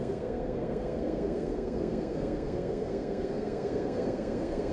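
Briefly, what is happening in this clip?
Loud steady roar inside an MBTA Orange Line Hawker Siddeley 01200-series subway car running at speed.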